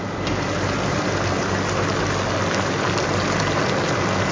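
Chicken pieces simmering in their own released juices in a pot, a steady bubbling hiss as the liquid cooks down.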